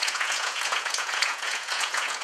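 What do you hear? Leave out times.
Audience applauding: many hands clapping together in a steady, dense patter.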